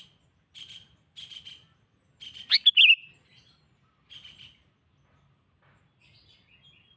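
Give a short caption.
Sooty-headed bulbul (kutilang) singing.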